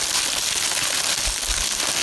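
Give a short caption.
Clear cellophane wrap crinkling and crackling as it is gathered and bunched by hand around a wicker basket, with two short pauses.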